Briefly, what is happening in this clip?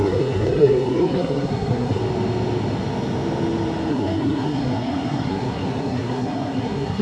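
Cabin noise inside a Cirrus Vision Jet on its landing roll: the rear-mounted Williams FJ33 turbofan and the rumble of the wheels on the runway.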